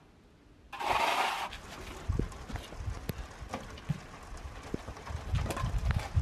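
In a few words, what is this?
trowel, hose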